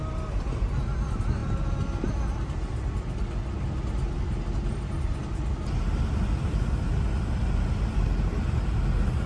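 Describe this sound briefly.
A car driving on an open road, heard from inside the cabin: a steady low rumble of engine and tyres on tarmac.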